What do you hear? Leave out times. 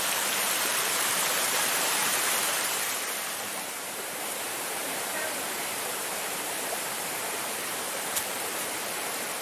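Waterfall and stream rushing over rocks.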